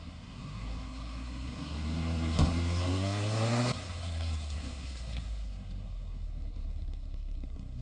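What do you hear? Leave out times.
A motor vehicle engine revving up.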